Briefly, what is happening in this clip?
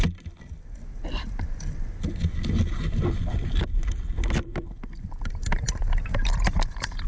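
Underwater noise of a spearfishing dive: rushing water and rumble against the camera housing, with scraping and knocks.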